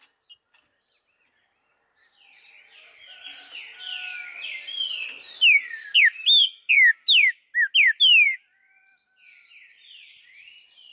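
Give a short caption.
Green-winged saltator (trinca-ferro) singing in bursts of loud whistled phrases made of quick down-slurred notes, with pauses between phrases.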